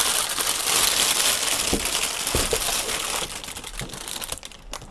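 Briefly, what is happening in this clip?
Plastic bag around a new flat-screen TV crinkling and rustling as it is gripped and pulled up out of its cardboard box.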